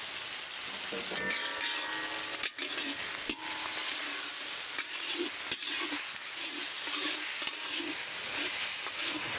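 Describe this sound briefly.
Chopped tomatoes, onions and chillies sizzling in hot oil in a large iron kadai, with a steady hiss.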